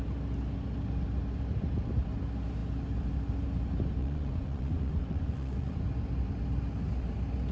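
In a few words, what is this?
airport machinery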